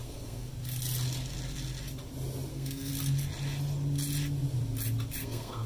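Double-edge safety razor with a Voskhod blade scraping through lathered stubble in a few soft, faint strokes, on an against-the-grain pass. A low steady hum runs underneath.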